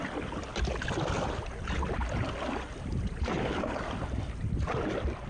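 Kayak paddle blades dipping and pulling through sea water, a splashy swoosh about every second and a half, with wind buffeting the microphone.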